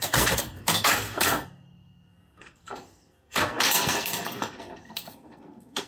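Bally Old Chicago electromechanical pinball machine in play: a run of sharp mechanical clacks from flippers, bumpers and scoring relays, three strong ones in the first second and a half and a dense burst a little past halfway, some of them followed by a ringing chime.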